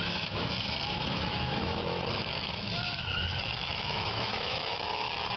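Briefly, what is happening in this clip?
V8 demolition-derby cars running hard and ramming each other, with a large crowd's voices over them.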